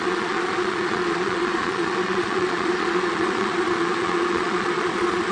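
Philips stainless-steel electric kettle heating water, a steady hissing noise from the water coming up towards the boil.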